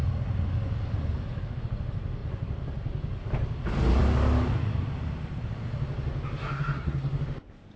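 Motor vehicle running on the road, a steady low engine hum with road noise that swells louder about halfway through, then cuts off suddenly near the end.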